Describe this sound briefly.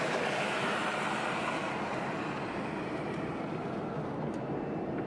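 Road noise heard inside a 1999 GMC Safari van driving on a snow-covered highway: steady tyre noise on snow and slush with the engine running.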